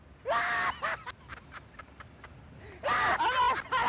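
Two men laughing hysterically in loud, high-pitched, shrieking bursts, one about half a second in and another about three seconds in, with quieter gasping gaps between.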